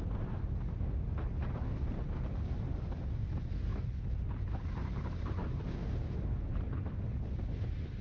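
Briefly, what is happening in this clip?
Wind buffeting the microphone of a camera mounted outside a moving 2003 Subaru Forester, over a low rumble from the road.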